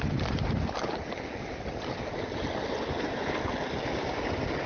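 Wind rumbling on the microphone over small waves washing on a stony shore, with a few light clicks in the first second.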